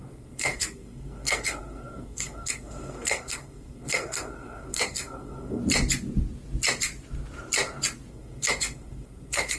Sound effects > Objects / House appliances
TOOLHand-Samsung Galaxy Smartphone, CU Wire Cutter, Cutting Nicholas Judy TDC
A wire cutter cutting.
cut, foley, Phone-recording, snip, wire-cutter